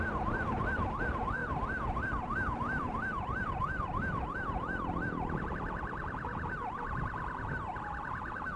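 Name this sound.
siren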